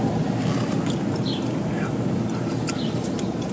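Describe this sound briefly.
Steady low rumble of a car rolling slowly, heard from inside the cabin.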